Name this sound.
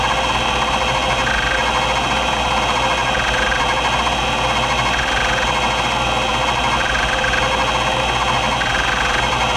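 hard drive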